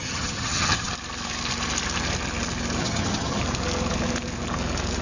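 Beaten eggs sizzling as they are poured into a hot electric frying pan, loudest at first and settling to a softer hiss, over a steady low hum.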